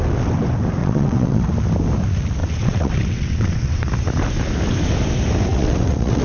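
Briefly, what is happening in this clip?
Heavy wind rushing over the microphone on a KTM 1290 Super Adventure at about 90 km/h, with the bike's V-twin engine running underneath and its pitch rising and falling a little with the throttle.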